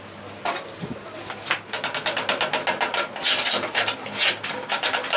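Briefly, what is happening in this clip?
Hands working PVC pipe and fittings, with scattered knocks and clicks.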